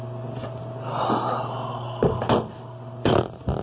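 Steady low electrical hum, with a breathy exhale about a second in. Then come several sharp knocks and bumps as a person pushes up off a desk.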